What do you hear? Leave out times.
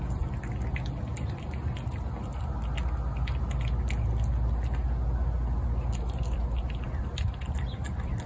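A cat chewing and smacking wet food from a plate: scattered small clicks and wet smacks throughout, over a steady low background rumble.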